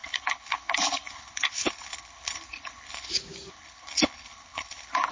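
Scattered light clicks and taps of hands handling a plastic RC car chassis and its electric motor, thinning out to a quieter stretch in the middle before a few more clicks near the end.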